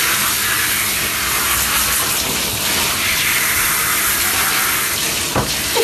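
Handheld bathtub shower head spraying water in a steady hiss onto the wet puppies' coats, with a sharp knock near the end.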